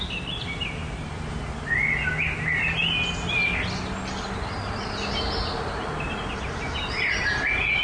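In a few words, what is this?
birds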